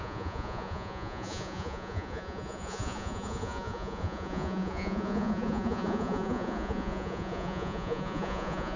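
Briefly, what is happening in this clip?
Heavy street traffic with semi trucks running close by.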